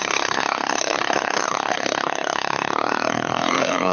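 Mini bike engine revving hard as the bike launches off the drag-strip start line and accelerates away.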